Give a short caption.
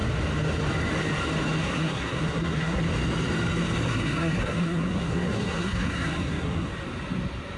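Amtrak Superliner bilevel passenger cars rolling past, a steady rumble of wheels on rail.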